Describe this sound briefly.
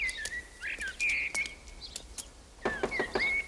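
Small birds chirping in short bursts, over footsteps crunching on a gravel lane.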